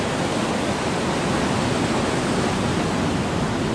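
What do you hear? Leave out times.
Ocean surf: waves breaking and washing up the beach in a steady rush.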